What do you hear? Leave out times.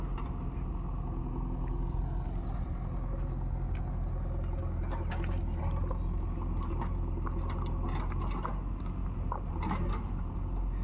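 JCB 3DX backhoe loader's diesel engine running steadily, with scattered sharp knocks and clanks through it.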